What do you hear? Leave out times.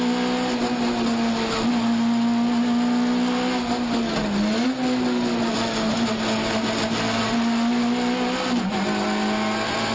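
Citroën C2 R2 rally car's four-cylinder engine heard from inside the cabin, running hard at a steady high pitch, with brief dips and recoveries in pitch several times.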